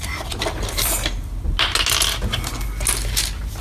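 Small plastic Lego pieces clicking and rattling against each other and the clear plastic cup they are packed in, a few scattered sharp clicks as they are handled.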